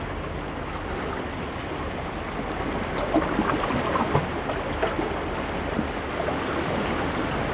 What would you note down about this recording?
sound of the waves, Zoom H2n MS+XY